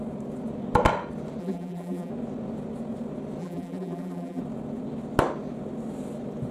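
Rolling pin working pastry on a floured stone worktop, with two sharp knocks of the pin against the worktop: a double knock about half a second in and a single one a little past halfway. A steady hum runs underneath.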